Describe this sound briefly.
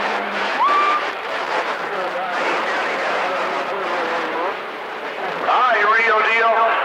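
Unclear, overlapping voices coming through a CB radio's speaker.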